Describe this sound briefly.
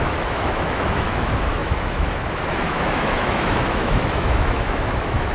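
Sea waves breaking and washing over a sand and pebble beach.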